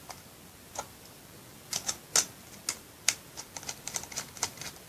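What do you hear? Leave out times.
Precision screwdriver turning small screws into a metal hard-drive caddy: faint, irregular metallic clicks and ticks, some in quick runs, with a few louder clicks.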